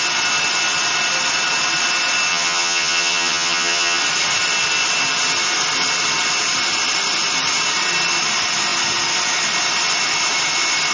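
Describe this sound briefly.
Electric stand mixer running steadily, its motor giving a high whine as the beater turns cake batter in a stainless steel bowl.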